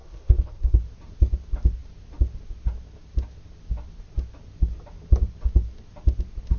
Croft House Museum, Boddam, Dunrossness, Shetland Islands, UK - Rocking an old wooden crib in front of a peat fire
Listening to oral histories from Shetland I was struck by one woman's account of how it had been her job as a young girl to rock her siblings in the crib when they were babies, and how she had made this boring task more interesting by knitting socks at the same time. I was interested in hearing for myself the domestic sound of the rhythms of such a crib, because its rhythm would have been part of the sonic world which this knitter inhabited while she knitted. Staff at the Shetland Museum told me the best place to record the crib would be at the Croft House Museum, as this low building with lack of electricity and open peat fire would most closely resemble the type of dwelling to which the woman speaking about the past was probably referring. In The Croft House Museum I also discovered the sound of a large clock on the mantelshelf; apparently this type of clock was very fashionable in Shetland at one time.
1 August 2013